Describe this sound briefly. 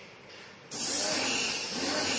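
Portable electric pressure washer running in three bursts as the spray trigger is pulled and let go. The motor whine rises at each start and falls at each stop, over the hiss of the water jet on a split AC indoor unit.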